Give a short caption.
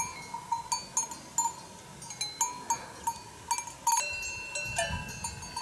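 Cowbells on grazing cattle clanking irregularly. Several bells of different pitch ring on.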